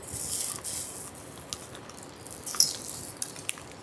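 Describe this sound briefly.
Split firewood knocked and clinked into place on a burning campfire in a metal fire stand.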